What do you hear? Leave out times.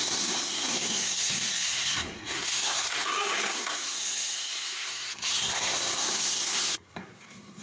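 Corded electric drill with a long wood bit boring a hole through a wooden door.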